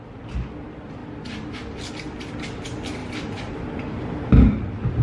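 Trigger spray bottle of water sprayed about eight times in quick succession, short hissing squirts at roughly four a second, wetting hair. Near the end comes one heavy thump, followed by two softer knocks.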